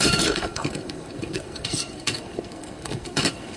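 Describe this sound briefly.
Cockle shells and metal tongs clinking against a stainless steel bowl: a handful of sharp clinks.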